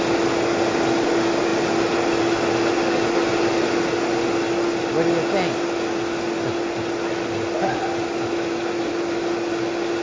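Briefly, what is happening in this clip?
Countertop blender blending a smoothie with ice.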